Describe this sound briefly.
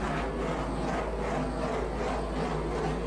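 Handheld torch flame hissing as it is swept back and forth over wet poured acrylic paint to pop surface bubbles.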